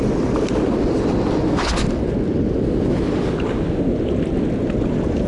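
Turbulent white water rushing steadily down a concrete-lined channel, with wind on the microphone. A brief rustling burst comes about two seconds in.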